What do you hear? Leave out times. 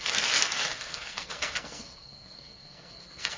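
Packaging crinkling and rustling as an item is handled and pulled from a shipping box.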